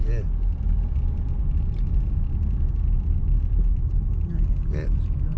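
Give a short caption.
Car cabin noise while driving: steady low engine and tyre rumble heard from inside the car.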